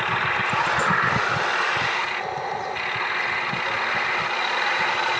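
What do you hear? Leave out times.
Airsoft tank running with a steady mechanical whir.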